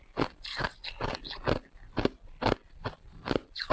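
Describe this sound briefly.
Crushed ice being chewed close to the microphone.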